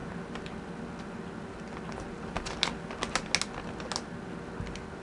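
Paper being handled in a journal: a quick cluster of small clicks and taps between about two and four seconds in, over a faint steady hum.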